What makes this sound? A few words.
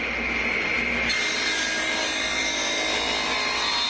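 table saw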